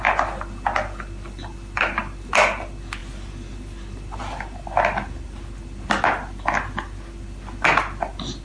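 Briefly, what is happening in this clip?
A small plastic roller brush being handled and knocked on a carpet: irregular clicks, knocks and scrapes of plastic, with a handful of sharper, louder knocks.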